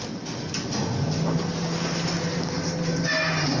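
Steady low hum inside a ThyssenKrupp ISIS traction elevator cab, coming in about a second in and holding steady. A voice starts near the end.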